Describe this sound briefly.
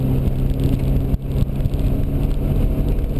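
Nissan 240SX engine at speed on a track, heard from inside the cabin.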